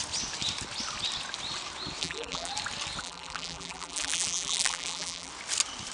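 Yakushima sika deer munching leaves and nibbling a fern frond, a run of short crisp crunches with the rustle of the leaves.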